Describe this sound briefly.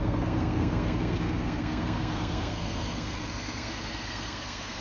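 A 1989 Chevy 1500 pickup's 350 V8 running at idle, steady.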